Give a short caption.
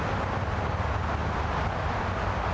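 Steady jet roar from an Emirates Airbus A380's four engines on its take-off climb, still some way off, with a low steady hum beneath it.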